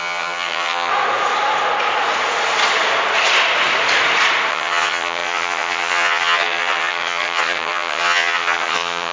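Ice hockey game in play in an indoor rink: a steady rush of skates on the ice, with scattered knocks of sticks and puck and voices shouting.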